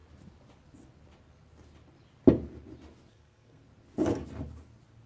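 Bench handling noise: a single sharp knock about two seconds in, then a short, rougher rustling scrape about four seconds in as a cleaning cloth is handled.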